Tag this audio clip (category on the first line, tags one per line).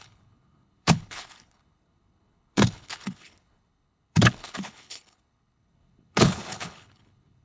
Sound effects > Natural elements and explosions
autumn
cone
field-recording
hit
impact
leaves
pine-cone
rustle
stereo
throw